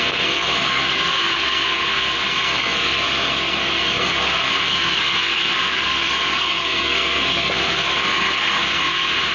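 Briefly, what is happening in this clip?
Sawmill band saw ripping a rubberwood plank lengthwise. The blade cuts with a loud, steady hiss over the even hum of the running machine.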